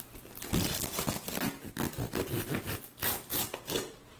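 A small knife blade scraping and slicing through plastic wrap and cardboard on a shipping box, in an irregular run of scratchy strokes.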